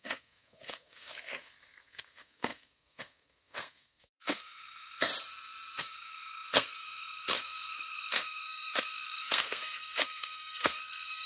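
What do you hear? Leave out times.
Insects buzzing steadily in the high range.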